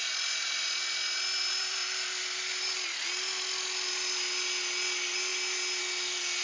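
DeWalt cordless drill spinning a wire wheel brush, scrubbing rust off the front wheel hub area. It runs at a steady speed, with a hissing scrape of the wire, and briefly dips in speed about three seconds in.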